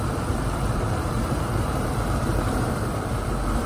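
Steady low hum and hiss from the stovetop as a pot of instant noodles cooks on a gas burner, with no separate clinks or knocks.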